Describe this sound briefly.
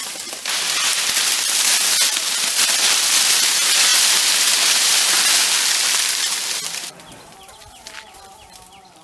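Dry teak leaves pouring out of a woven basket onto the ground.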